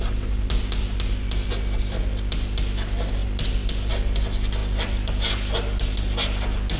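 Chalk writing on a chalkboard: irregular light scratches and taps of the chalk strokes, over a steady low hum.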